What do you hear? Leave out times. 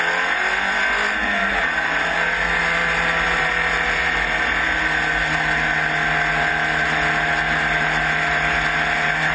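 Ariel Atom race car's engine heard onboard at speed.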